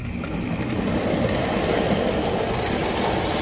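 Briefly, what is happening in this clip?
Märklin 88250 Z-scale ETA 150 railcar model running on its track: a faint, steady whir and rattle of the small motor and wheels.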